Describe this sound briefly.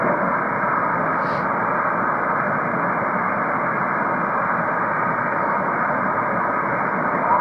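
HF single-sideband receiver audio on the 40-metre band through a Heil PRAS equalizer and speaker: steady static hiss with weak, garbled voices buried in the noise, too faint to make out, as the receiver is tuned across the band.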